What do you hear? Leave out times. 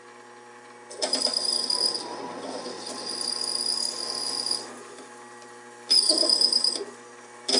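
Benchtop lathe cutting a 29 mm hole in aluminium.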